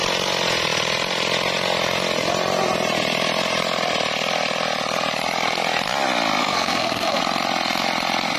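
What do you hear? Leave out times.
Stihl MS 381 two-stroke chainsaw running steadily without cutting.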